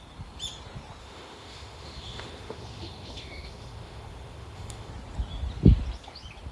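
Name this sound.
bird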